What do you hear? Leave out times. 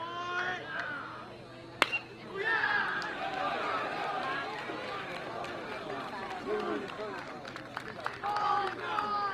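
Crowd and players shouting and cheering at a baseball game.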